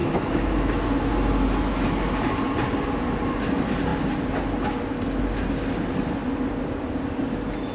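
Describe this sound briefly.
Trains passing through a station.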